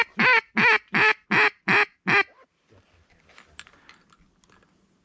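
Duck call blown in a hen-mallard quacking cadence: a steady run of loud, evenly spaced quacks, about two and a half a second, that stops about two and a half seconds in.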